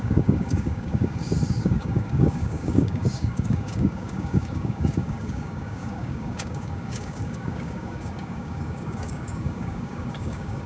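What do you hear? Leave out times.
Car cabin noise while driving slowly.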